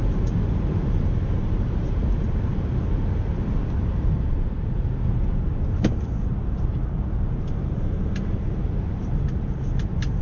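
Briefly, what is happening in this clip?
Mercedes GLC 250 d's four-cylinder turbodiesel and tyre rumble heard from inside the cabin while driving: a steady low rumble.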